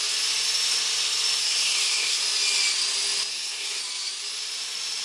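Electric angle grinder running at the bench, a steady high whine over a hiss. It drops a little in level about two-thirds through and cuts off suddenly near the end.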